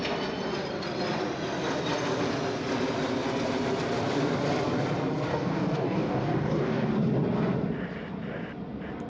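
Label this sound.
jet aircraft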